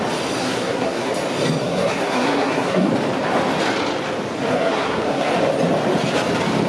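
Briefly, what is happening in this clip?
Freight train's covered hopper wagons rolling past close by: a steady rumble of steel wheels on the rails, with scattered clicks over the rail joints and a few brief wheel squeals.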